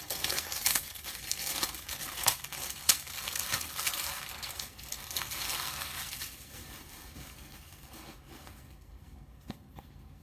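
Clear plastic shrink-wrap on a DVD case crinkling and tearing as it is peeled off and crumpled, a dense crackle with sharp snaps that dies down to lighter handling about six and a half seconds in.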